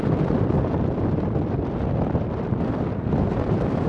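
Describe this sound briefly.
Wind buffeting the microphone over the low rumble of a freight train hauled by two diesel locomotives approaching on a curve.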